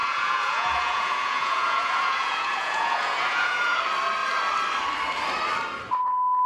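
Audience cheering and shouting in a sports hall. It cuts off abruptly about six seconds in and gives way to a short, steady high tone.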